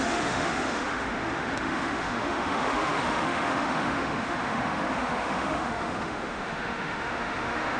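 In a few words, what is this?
road traffic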